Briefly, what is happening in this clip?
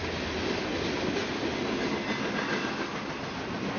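Freight train rolling past at speed: steel wheels running on the rails, a loud steady rumble with rapid clicking.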